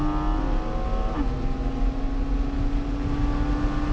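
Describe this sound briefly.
Porsche Cayman engine accelerating hard, heard from inside the cabin over a heavy rumble of wind and road noise.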